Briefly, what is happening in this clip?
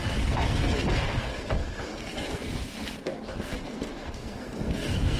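Wind buffeting the camera microphone, with a mountain bike's tyres and drivetrain rattling over rough singletrack.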